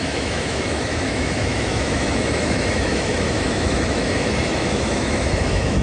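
Freight train of container flat wagons rolling past, a steady noisy rumble of wheels on rail, with a brief louder thump near the end.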